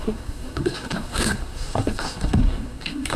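Yellow utility knife scraping and clicking in short, scratchy strokes as it cuts into the sealed top of a cardboard box, the blade dull enough that it might need replacing.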